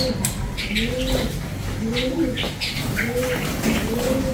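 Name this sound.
pigeon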